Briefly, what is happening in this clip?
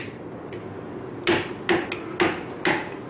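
Hammer tapping a beveled driver wedged under the grease cap of a 1999 VW Cabrio's rear drum-brake hub, working the cap loose. A few scattered light taps come first.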